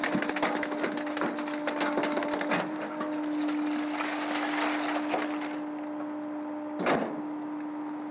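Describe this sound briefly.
Rear-loader garbage truck's hydraulic packer cycling.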